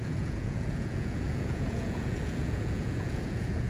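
Wind buffeting a phone's microphone: a steady, fluttering low rumble with no distinct events.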